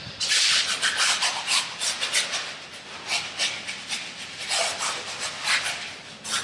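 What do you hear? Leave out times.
A paintbrush scrubbing and scraping across a large canvas in quick runs of short strokes, with brief pauses between the runs.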